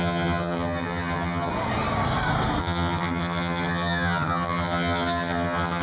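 A Huss Top Spin ride running with a loaded gondola swinging: a steady low rumble from the machinery, with riders' high, wavering voices and screams carrying over it throughout.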